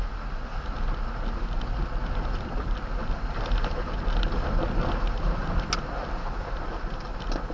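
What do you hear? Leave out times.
Toyota Tundra pickup driving slowly over a rough dirt track, heard from a dashcam inside the cab.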